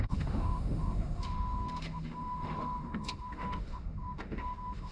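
Spinning reel being cranked to retrieve a lure, a soft whirring with small ticks, over wind buffeting the microphone that eases about a third of a second in. A thin steady high tone keeps breaking off and resuming.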